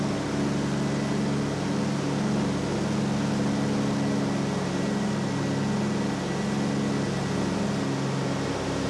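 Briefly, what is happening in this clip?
The twin Pratt & Whitney R-1830 radial engines of a C-47 droning steadily in cruise climb, heard from inside the cabin.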